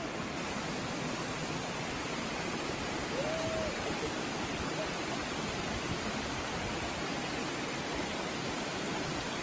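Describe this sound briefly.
Steady rush of a waterfall and the stream below it, water pouring and splashing over rocks.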